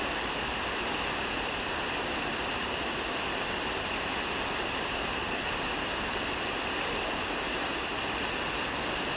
Fontanna Wielka w Park Ogrod Saski, Warszawa